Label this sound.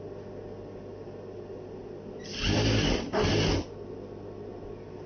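sewing machine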